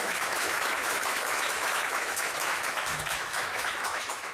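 Audience applauding: many hands clapping in a steady patter that starts to die away near the end.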